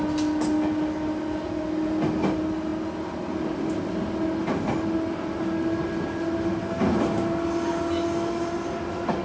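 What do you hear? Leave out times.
JR Central 211 series 5000 subseries electric train pulling away from a station.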